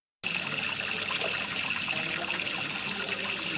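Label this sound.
water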